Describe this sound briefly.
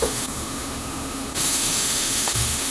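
Garlic, onions, mushrooms and corned beef sizzling in a pan while a wooden spatula stirs and scrapes through them. Short sharp knocks of the utensils against the pan come throughout, and the sizzle swells now and then.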